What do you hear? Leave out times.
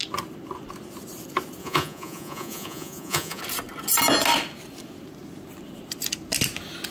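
Scattered small metallic clicks and clinks as screws come out of the NAS's metal memory-compartment cover plate and the plate is lifted off.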